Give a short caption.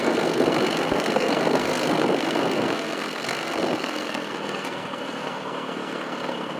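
Engine of a moving vehicle running as it drives along a road, with steady road and wind noise.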